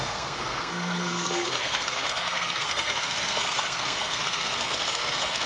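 H0-scale model passenger train running along the layout's track with a steady rolling whir that grows louder about half a second in.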